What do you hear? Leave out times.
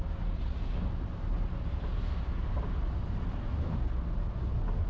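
Passenger coach driving, its engine and road noise a steady low drone in the driver's cab.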